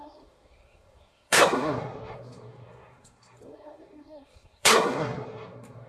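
Two pistol shots from a Springfield Armory Range Officer 1911 in .45 ACP, about three seconds apart, each ringing on in a long decaying echo.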